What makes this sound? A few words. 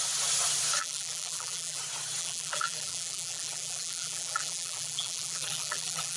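frying food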